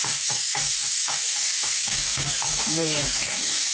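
Minced chicken frying with onion and peppers in a frying pan, a steady sizzle, while a wooden spatula breaks the meat apart, scraping and tapping on the pan two or three times a second.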